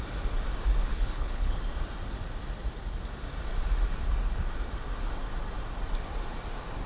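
Surf washing in over a rocky reef flat, a steady rushing hiss, with wind buffeting the action-camera microphone as a low, uneven rumble.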